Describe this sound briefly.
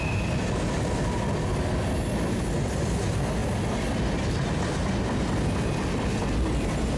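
Freight cars of a manifest train rolling by, a steady rumble and clatter of steel wheels on rail.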